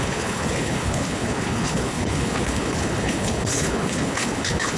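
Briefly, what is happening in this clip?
Beef steak, mushrooms and onion slices sizzling steadily on a hot griddle pan over a portable butane stove.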